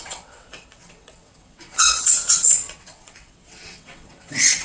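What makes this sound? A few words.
lory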